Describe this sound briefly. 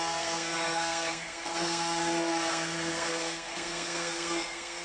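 Porter-Cable 333 random orbit sander running steadily on a wooden frame piece, with a few brief dips in the sound.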